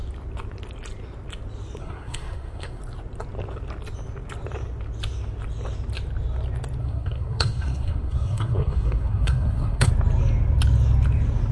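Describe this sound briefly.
Close-miked chewing and wet mouth sounds of a person eating rice and curry by hand, with many short sharp lip and tongue clicks.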